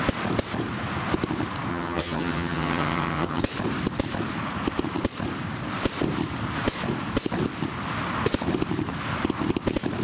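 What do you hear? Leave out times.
Display fireworks, cakes and candles, firing a dense, rapid barrage of bangs and crackling with no pause.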